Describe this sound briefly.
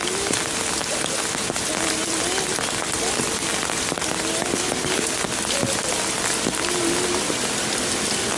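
Steady rain falling, with irregular sharp drops tapping on a hard surface.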